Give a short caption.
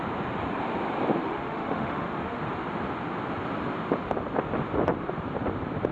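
Waves breaking and washing up a sand beach in a steady rush.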